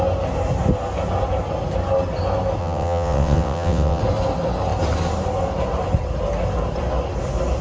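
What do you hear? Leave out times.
Steady low rumble and hum of a busy airport terminal corridor, with faint voices.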